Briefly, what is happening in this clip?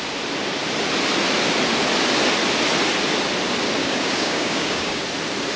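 Steady rush of wind and sea water along the hull of a moving cruise ship, with wind buffeting the microphone and the level slowly swelling and easing.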